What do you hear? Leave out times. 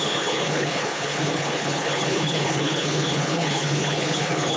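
Creality CR-10 3D printer running as a print gets under way: a steady hum of its cooling fans, with the stepper motors whining in short high tones that come and go as the print head moves.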